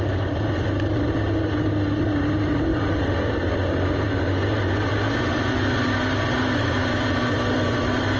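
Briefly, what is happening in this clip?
Big-block dirt modified's V8 engine heard from inside the car, running on track at a fairly steady pitch with slight rises and dips.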